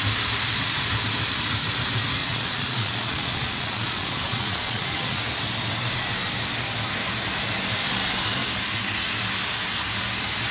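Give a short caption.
Märklin HO-scale model trains rolling over metal M-Track, a steady hiss-like rattle of wheels on rails with a faint motor hum underneath.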